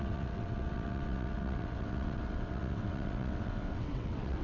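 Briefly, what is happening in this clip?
2011 Ducati Monster 696's air-cooled L-twin engine and exhaust under acceleration, its note climbing steadily in each gear.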